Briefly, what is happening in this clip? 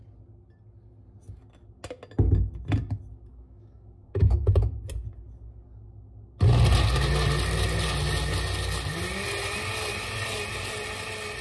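Countertop blender with a glass jar puréeing tomato, onion, garlic and water.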